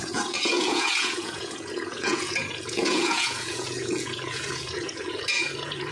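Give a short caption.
A steel ladle stirring a wet, oily tomato masala in a pressure cooker pot.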